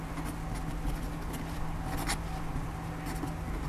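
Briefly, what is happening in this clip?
Pen writing in cursive on lined notebook paper: short, irregular scratches and light taps as each letter and stroke is formed, over a faint steady hum.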